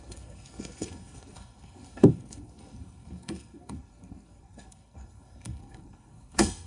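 Scattered knocks and bumps on a small fishing boat over faint water and open-air background, the sharpest knock coming about two-thirds of the way through.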